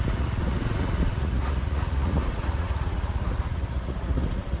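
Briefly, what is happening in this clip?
Honda Super Cub C125's single-cylinder four-stroke engine running steadily while riding, with road and wind noise on the microphone.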